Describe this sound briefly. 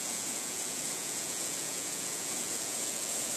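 Waterfall pouring down a rock face: a steady, loud rush of falling water.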